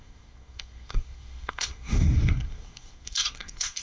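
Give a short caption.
Aluminium drink can being squeezed and crushed by hand: scattered crinkles and sharp pops of the thin metal giving way.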